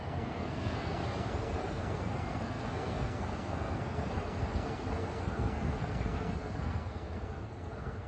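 Tokyo Monorail train running past the platform on its rubber tyres: a loud, steady rush of running noise with a faint steady whine in it, easing slightly near the end.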